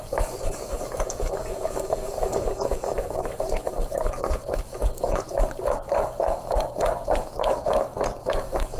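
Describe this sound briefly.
Oiled sweet potato strips tossed in a stainless steel mixing bowl.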